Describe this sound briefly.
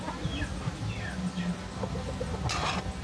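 Chickens clucking in short falling calls.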